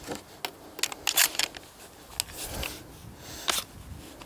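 Mossberg Maverick 88 pump-action 12-gauge shotgun being handled and loaded with slugs: a few sharp clicks and clacks, a quick run of four about one and a half seconds in, then single ones near the middle and near the end.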